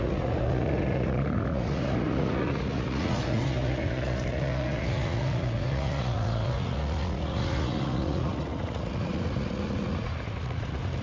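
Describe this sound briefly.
Off-road dirt bike engines revving hard and unevenly, the pitch rising and falling as the rear wheels spin in loose dirt.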